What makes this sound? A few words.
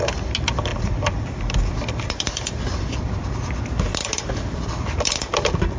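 ratchet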